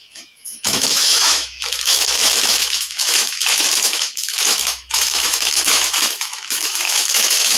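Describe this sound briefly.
Clear plastic saree wrappers crinkling and rustling as they are handled and taken out of a cardboard box, in uneven bursts with short pauses.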